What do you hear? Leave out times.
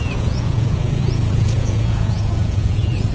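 Small birds chirping outdoors.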